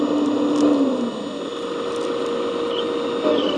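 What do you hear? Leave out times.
Radio-controlled CAT 374D model excavator running: a steady mechanical whine over a hiss.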